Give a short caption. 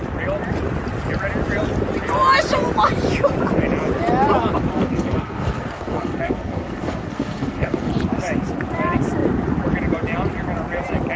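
Wind buffeting the microphone in a steady low rumble, with faint voices in the background.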